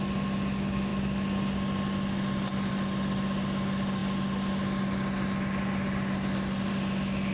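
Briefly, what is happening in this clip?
Piper Turbo Arrow's turbocharged six-cylinder engine and propeller droning steadily in the cabin in flight.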